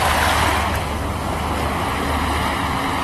外木山海灘, Keelung City - At the beach
sound of the waves, At the beach
Zoom H2n MS+XY +Sptial Audio